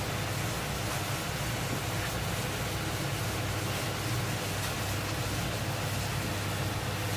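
Steady rushing roar and low hum of a commercial gas burner and kitchen ventilation under a small saucepan bubbling on the flame. Near the end comes a brief sharp hiss as seaweed goes into the hot pan and a flame flares up.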